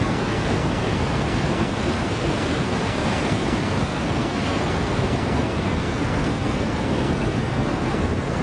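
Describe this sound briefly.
Mountain stream cascading through a narrow rock gorge: a steady, loud rush of white water.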